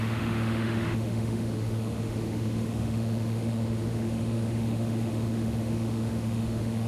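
Steady in-flight drone of a Cessna Turbo 206's turbocharged six-cylinder engine and propeller, an even low hum at a fixed pitch.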